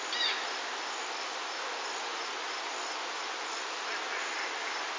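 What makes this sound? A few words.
rain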